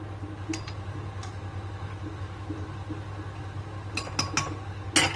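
A perforated metal skimmer clinking against a metal kadhai as it turns cookies frying in oil: a few light clinks, then a quick run of clinks and a louder scraping clatter near the end, over a steady low hum.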